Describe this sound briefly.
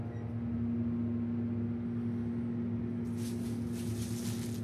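Montgomery hydraulic elevator ascending, heard from inside the car.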